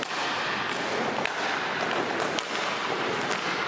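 Roller in-line hockey play: a steady rolling rush of skate wheels on the court floor, broken by a handful of sharp clacks of sticks hitting the puck and each other during a scramble at the goal.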